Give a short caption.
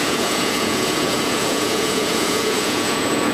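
Flying cutoff saw on a tube mill, with carbide-tipped blades making an orbital cut, running steadily with a constant hum and a high whine.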